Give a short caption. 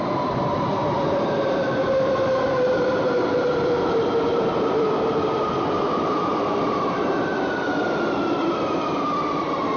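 Madrid Metro train running loud, its electric traction motors whining in several pitches that keep falling as it slows, over a steady rumble of wheels on rail.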